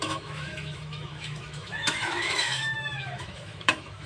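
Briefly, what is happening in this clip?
A metal spatula knocking and scraping against a wok while chicken livers and eggs are stirred in sauce, in a run of sharp clicks and clanks.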